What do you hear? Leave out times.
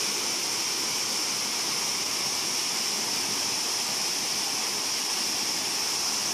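Steady rush of a small waterfall pouring through a hole in a rock overhang into a pool, with a steady high hiss riding on top.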